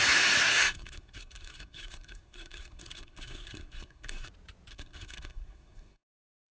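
A power saw cutting through an AR-15 rifle barrel, loud and steady, stopping about half a second in. Then quieter computer keyboard typing, a fast run of separate key clicks, for about five seconds until it stops.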